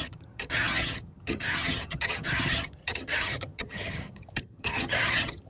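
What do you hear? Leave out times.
Round chainsaw file being pushed by hand across a chain's cutter tooth to sharpen it.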